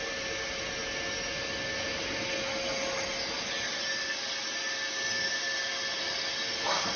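Electric vacuum run in reverse as an air blower, running steadily with a constant whine over the rush of air.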